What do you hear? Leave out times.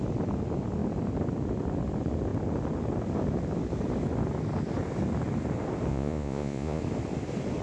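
Ocean surf breaking and washing up a sandy beach, mixed with wind buffeting the microphone; a loud, steady low rush with no distinct single events.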